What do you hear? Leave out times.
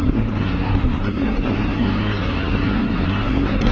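A motorboat's engine running at a steady cruising speed, a constant low drone, with wind rumbling on the microphone.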